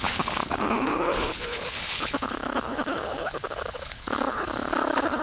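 Platypus mother and young moving in their nesting chamber, heard through a microphone inside the burrow: scuffling and scratching with many sharp clicks, and two stretches of rasping noise, each about a second long.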